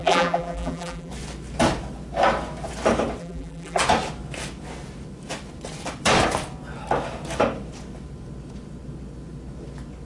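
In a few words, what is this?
hand tools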